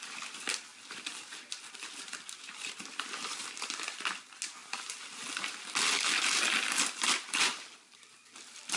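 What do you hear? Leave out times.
A yellow paper padded mailer being pulled and torn open by hand: irregular paper crinkling and crackling.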